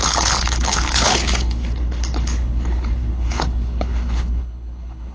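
Foil wrapper of a baseball card pack crinkling and tearing as it is pulled open, dense for the first second and a half. Then softer rustles and flicks follow as the stack of cards is handled and sorted, fading out near the end.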